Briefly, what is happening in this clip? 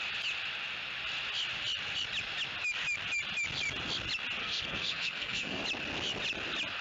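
Birds chirping: a rapid string of short high notes, each sliding downward.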